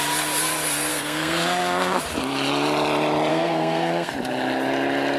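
Rally car engine accelerating hard as the car drives away, its pitch climbing steadily in each gear with two quick upshifts, about two and four seconds in.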